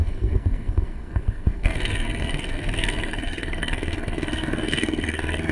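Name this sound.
mechanical drone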